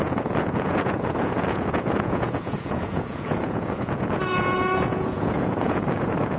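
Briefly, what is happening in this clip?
Steady running noise of a moving express train heard from on board, rumble and wind rushing together.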